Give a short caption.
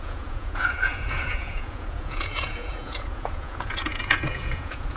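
Cardboard firecracker trays being handled and set down on a concrete floor: faint scrapes and rustles.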